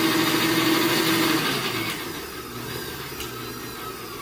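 Electric stand mixer running, beating eggs and sugar in its steel bowl with a steady motor hum; about two seconds in the hum drops lower in pitch and gets quieter.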